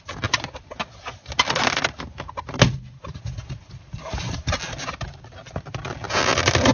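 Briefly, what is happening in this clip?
Month-old latex balloons squeezed by hand until they burst.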